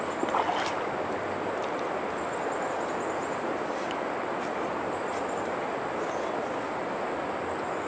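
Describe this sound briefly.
Steady rush of the Neversink River flowing, with a few faint high chirps over it.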